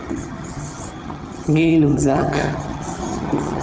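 Marker pen writing on a whiteboard, with faint scratching strokes. A short spoken word cuts in about halfway through.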